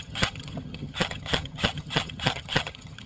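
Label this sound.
footsteps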